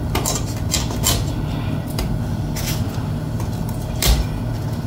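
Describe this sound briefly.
Kitchen knife cutting the tough core out of a whole raw cauliflower: a few faint, irregular crunches and snaps.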